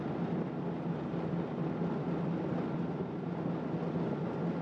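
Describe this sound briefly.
Vehicle driving along a dirt road, heard from inside the cab: a steady engine drone with road and tyre noise.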